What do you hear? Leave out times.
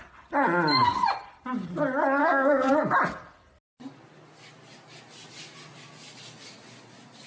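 German shepherd dogs vocalizing while play-wrestling.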